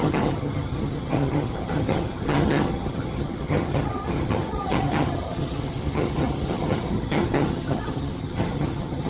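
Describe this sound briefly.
Osaka Municipal Subway 66 series electric train (Mitsubishi IGBT-VVVF car) running on the line, heard from inside the passenger car.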